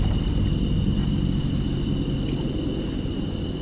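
Chorus of night crickets and other insects trilling steadily, with a low, even background rumble underneath.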